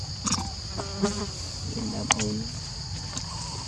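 Steady high-pitched insect drone, with a few short voices or animal calls breaking in and a sharp click a little past two seconds in.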